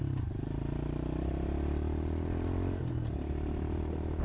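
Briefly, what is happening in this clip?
A 2018 Honda CRF110 pit bike's small single-cylinder four-stroke engine running under way on a dirt trail, heard from a helmet-mounted camera. Its pitch drops and climbs again a couple of times as the ride goes on.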